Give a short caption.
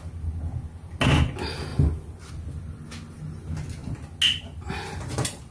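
Irregular clicks and knocks of a folding laptop table being handled.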